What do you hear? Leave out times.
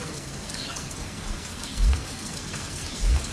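A steady, even hiss like light rain.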